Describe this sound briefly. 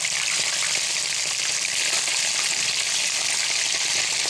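Raw chicken pieces sizzling as they are dropped into hot ghee in a wok.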